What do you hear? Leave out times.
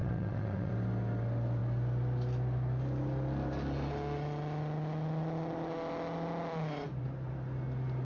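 Renault Clio 2 RS four-cylinder engine heard from inside the cabin, pulling hard around a race circuit at a steady drone.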